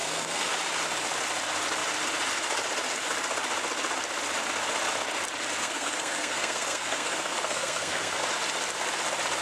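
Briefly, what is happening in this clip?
Forwarder-mounted wood chipper chipping brush and small trees fed in by a crane grapple: a loud, continuous grinding noise over the machine's engine hum, whose tone shifts a couple of times as the load changes.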